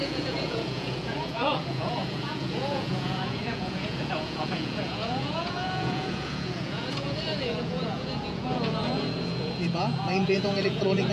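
Cordless drill/driver running steadily, driving a bolt through a top-box mounting plate, with a steady motor drone and a thin high whine. People talk in the background.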